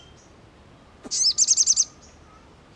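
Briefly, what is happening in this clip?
Male olive-backed sunbird (sogon) singing.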